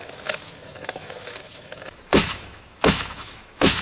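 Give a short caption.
A series of sharp wooden knocks and chops as fresh logs and stakes are worked with hand tools, the strikes coming singly and in quick runs.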